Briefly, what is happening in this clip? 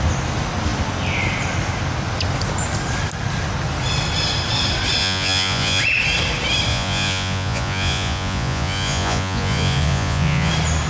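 Outdoor ambience under a steady low background noise.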